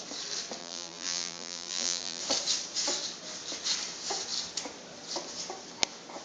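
Newborn American Bulldog puppies nursing: soft suckling noises and brief small squeaks, with a sharp click about six seconds in.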